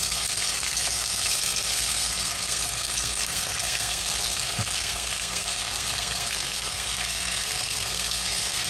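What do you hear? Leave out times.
Flour-coated chicken tenders deep-frying in a pot of hot oil: a steady, even sizzle.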